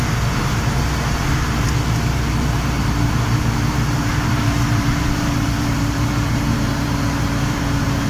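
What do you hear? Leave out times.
Ride inside an articulated city bus on the move: a steady drive hum with continuous road and tyre noise from a wet road surface.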